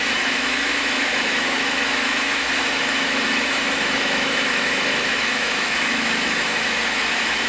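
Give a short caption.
Veggie Bullet electric vegetable slicer's motor running steadily with a high whine as it shreds collard greens pushed down its chute.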